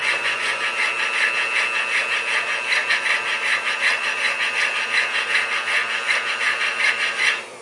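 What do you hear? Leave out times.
Belt-driven 8 mm watchmaker's lathe and pivot-polishing attachment.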